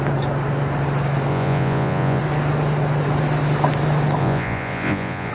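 MasterCraft ski boat's inboard engine running slowly, with water washing around the hull and wind on the microphone. A steady low hum runs under it and drops out about three-quarters of the way through.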